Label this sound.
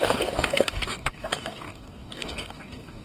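fish splashing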